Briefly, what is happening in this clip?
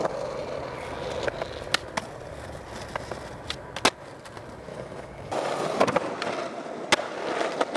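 Skateboard wheels rolling on concrete, with several sharp clacks of the board popping and hitting the ground.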